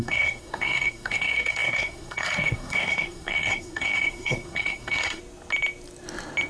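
FrSky Taranis radio transmitter beeping as its scroll wheel steps a setting value down, each step giving a short high beep. The beeps come in quick irregular runs and stop about six and a half seconds in.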